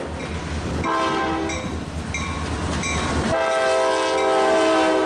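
Locomotive air horn of the lead EMD GP38-2, sounding a chord in two blasts: one starting about half a second in, then a longer, louder one from just past the middle that runs on. Underneath is the rumble of the passing diesel train.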